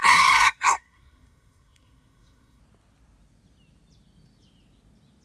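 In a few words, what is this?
junglefowl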